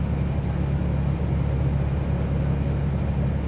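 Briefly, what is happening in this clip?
Cummins ISL9 inline-six diesel engine of a NABI 40-SFW transit bus idling with a steady low hum.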